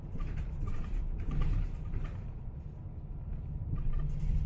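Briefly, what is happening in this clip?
NJ Transit bus running with a steady low engine rumble and occasional knocks and rattles.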